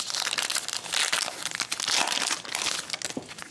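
A 2012 Topps Gypsy Queen baseball card pack's wrapper being torn open and crinkled by hand: a dense crackling, loudest about half a second in and again about one and a half seconds in.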